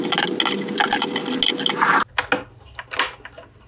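Small metallic clicks and clinks of wire terminals and connectors being handled and fitted at a motorcycle starter solenoid, quick and many for about two seconds, then only a few scattered ones. A steady low hum underneath stops abruptly about one and a half seconds in.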